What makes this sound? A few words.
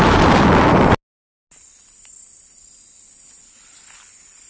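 wind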